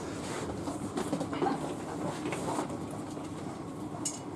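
Inside a passenger train coach: a steady hum, with a few short knocks and bumps as passengers move their bags through the aisle.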